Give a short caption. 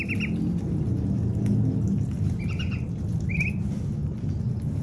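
Young white ducks pecking at a wedge of watermelon.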